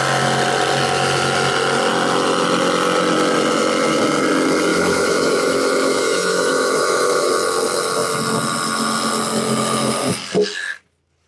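Hilti jigsaw cutting through a 60 mm extruded polystyrene (Styrodur) insulation board, the motor and blade running steadily, then stopping about ten and a half seconds in as the cut is finished.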